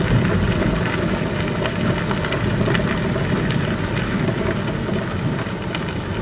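A vehicle running on a gravel road, heard from inside: a steady low rumble with a faint scattered crackle of gravel under the tyres.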